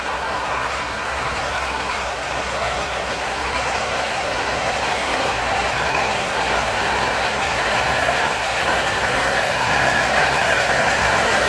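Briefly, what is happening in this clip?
Small narrow-gauge diesel shunting locomotive's engine running at low speed as it comes closer, getting steadily louder.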